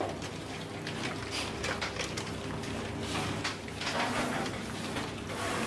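Piglets feeding at a plastic pan feeder: irregular clicks, knocks and rattles of snouts against the feeder and pellets, busier in the second half, over a steady machine hum.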